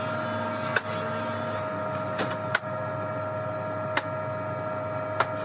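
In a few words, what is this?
machine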